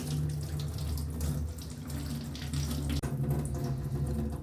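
Kitchen sink tap running steadily, water splashing into the steel basin over hands rinsing something under the stream, with a low steady hum under the rush of water.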